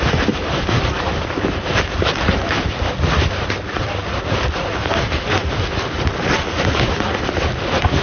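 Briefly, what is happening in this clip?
Wind buffeting a phone's microphone in a steady low rumble, with irregular rustles and light knocks throughout.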